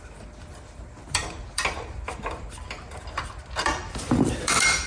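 Irregular metallic clicks and taps of hand work on the engine's oil-gallery fitting as the oil pressure gauge is unscrewed, with a few louder knocks near the end.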